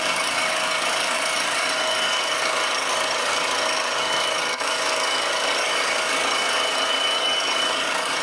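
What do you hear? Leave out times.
Circa-1948 Gorton 8-1/2D vertical milling machine taking a continuous cut in an aluminum casting as the table feeds.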